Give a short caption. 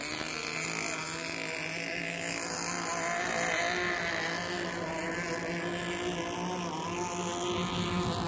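Engines of radio-controlled model racing boats running flat out, a wavering high-pitched engine note.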